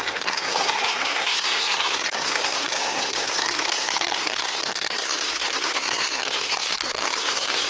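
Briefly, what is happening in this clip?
Rental go-kart engine running hard under racing load, its pitch rising and falling as the kart speeds up and slows for corners, under heavy wind buffeting and crackle on the onboard microphone.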